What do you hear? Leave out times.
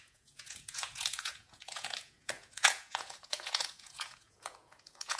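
Foil Pokémon booster pack wrapper crinkling and being torn open, a dense run of irregular crackles.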